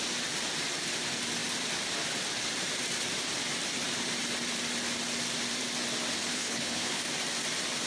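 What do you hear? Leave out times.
Metropolis II kinetic sculpture running: many toy cars rolling along its metal tracks and conveyor lifts make a steady rushing noise, with a low motor hum that comes and goes.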